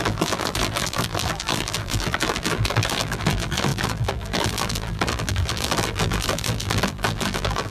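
Small hail and rain pelting a car's roof and windshield, heard from inside the cabin: a dense, unbroken clatter of countless sharp hits.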